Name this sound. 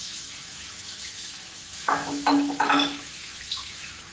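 water tap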